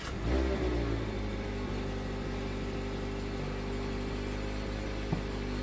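The 2022 Mazda MX-5's 1.5-litre four-cylinder engine just after starting: the revs rise briefly in the first second, then settle into a steady idle. A single short click comes near the end.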